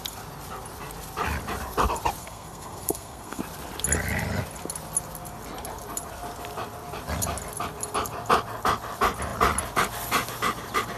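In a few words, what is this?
dog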